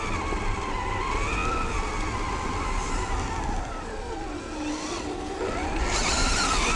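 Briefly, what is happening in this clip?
Traxxas X-Maxx RC monster truck driving, its brushless electric motor whining in pitch that rises and falls with the throttle over a rumble from the drivetrain and tyres on rough ground.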